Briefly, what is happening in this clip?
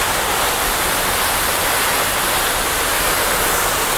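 Tunnel Falls, a tall waterfall, pouring into its pool: a steady rush of falling water that grows slowly louder.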